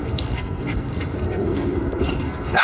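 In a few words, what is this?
dog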